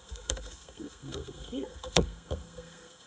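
Jigsaw puzzle pieces being handled and pressed into place on a tabletop, with a few sharp clicks as pieces tap down.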